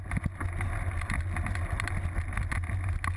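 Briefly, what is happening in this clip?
Mountain bike ridden fast over a rough grassy trail, picked up by a camera clamped to the seat post: a steady low rumble of wind and frame vibration with constant rattling and knocks from the bumps.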